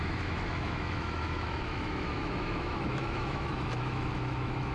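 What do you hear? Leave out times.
Honda CG 125 motorcycle's single-cylinder four-stroke engine running steadily with a low rumble.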